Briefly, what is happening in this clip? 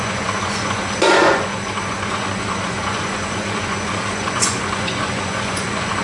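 Steady noise of a gas burner under a simmering wok.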